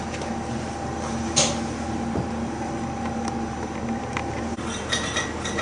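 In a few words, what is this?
room tone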